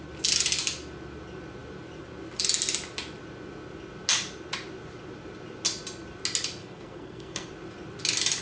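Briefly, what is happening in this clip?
Torque wrench ratcheting in short bursts as oil pump and pickup tube bolts are tightened, with single sharp clicks between the bursts, about a dozen strokes in all.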